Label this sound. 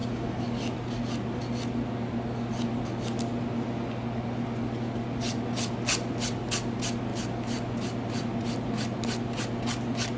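nail file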